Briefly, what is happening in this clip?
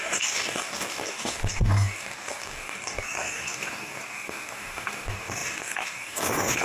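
Steamed potato chunks sizzling and crackling as they fry in hot mustard oil in a kadai.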